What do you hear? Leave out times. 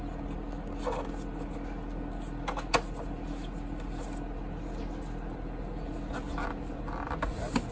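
Light clicks and taps from the plastic oil filler cap being screwed shut on a BMW inline-six's valve cover.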